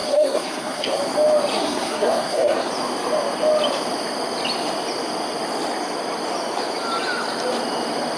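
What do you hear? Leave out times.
Outdoor ambience dominated by a steady insect chorus, high continuous trilling over a wash of background noise.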